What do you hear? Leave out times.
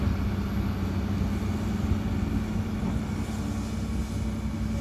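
Diesel engines of two crawler excavators, a Kobelco SK200 and a Hitachi Zaxis 210LCH, running steadily as they dig, with a steady engine hum. A couple of faint knocks come through, and the engine note shifts slightly as the machines work.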